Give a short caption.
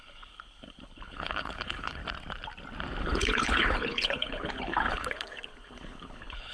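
Scuba diver breathing through a regulator underwater: a soft hiss on each inhalation.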